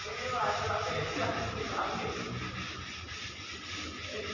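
Sandpaper rubbed by hand over a puttied wall in rapid, even back-and-forth strokes, the rough scratching of a skim coat being smoothed.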